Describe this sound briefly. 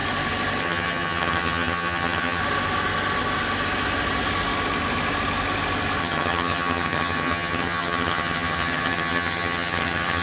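Diesel engine of a Thermo King trailer refrigeration unit running steadily with its engine compartment open.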